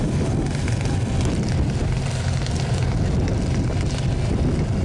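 Demolition derby car engines running loud and rough, a dense rumbling drone that stays steady throughout.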